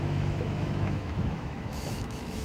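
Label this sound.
boat motor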